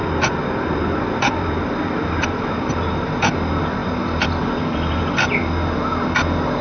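Evenly spaced sharp ticks, about one a second, like a clock, over a faint steady hum.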